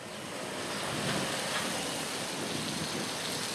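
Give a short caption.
Disinfectant spray hitting the body of an emergency vehicle.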